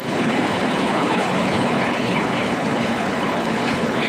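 Indian Railways passenger train, hauled by an electric locomotive, running slowly into a station, with a steady noise of coaches rolling along the track. Crowd chatter is mixed in.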